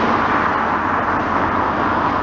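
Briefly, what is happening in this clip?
Demolition excavator working: its diesel engine and hydraulics run with a steady low rumble and hum, over a steady grinding, scraping noise of the building being pulled apart.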